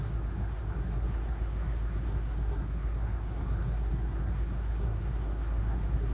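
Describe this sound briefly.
Power boat engine idling steadily, an even, unchanging low drone.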